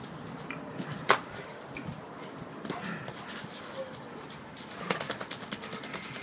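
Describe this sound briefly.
A dog's paws pattering and scrabbling on a wooden deck as it runs wildly about. Irregular sharp clicks and knocks.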